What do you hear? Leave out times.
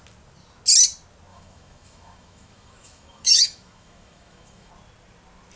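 Female double-collared seedeater (coleiro) calling.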